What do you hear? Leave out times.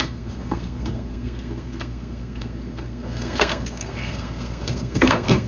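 Ratchet wrench clicking and metal tools clinking in scattered bursts as the bolts joining the turbocharger to the exhaust manifold are undone.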